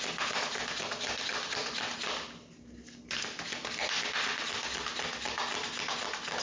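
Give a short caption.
A Hidden Truth oracle card deck being shuffled by hand: two long runs of rapid, crisp card clicks.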